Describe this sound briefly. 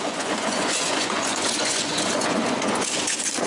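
Twin-shaft shredder's steel cutters crushing and tearing objects.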